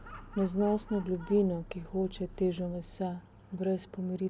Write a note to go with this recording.
here borders between out- and inside are fluid ... who listens to whom?